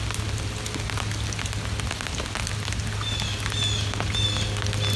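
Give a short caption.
Wood campfire crackling in light rain, with scattered sharp pops and ticks throughout.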